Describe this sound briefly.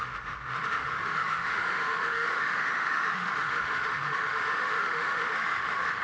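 Race car engine at speed, heard from inside the cockpit.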